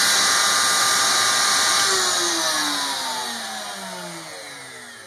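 Table-mounted wood router running at full speed with a steady high whine, then losing power about one and a half seconds in and spinning down, its pitch falling and the sound fading away.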